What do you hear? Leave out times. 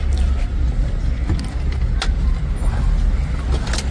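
Plastic clicks and light rattles from a dashboard trim panel and its wiring being handled.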